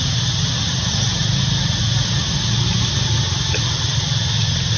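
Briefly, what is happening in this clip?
Steady chorus of insects with a low, even rumble underneath.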